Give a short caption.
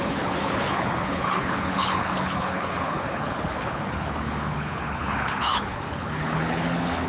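Road traffic.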